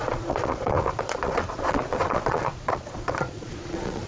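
Screwdriver turning out the small mounting screws of a fridge evaporator fan, heard as a run of faint, irregular small clicks and ticks, with a sharper click near the end.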